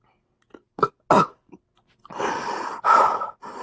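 A person's short throat sounds twice about a second in, then a run of heavy, breathy exhalations close to the phone's microphone, each lasting about half a second.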